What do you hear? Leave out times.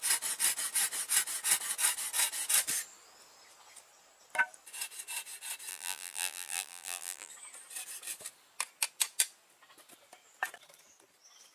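Folding hand saw cutting through a bamboo pole with quick back-and-forth strokes, in several spells with short pauses.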